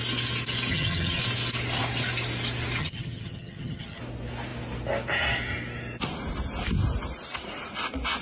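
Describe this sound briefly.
Kitchen tap running, water splashing over hands in the sink.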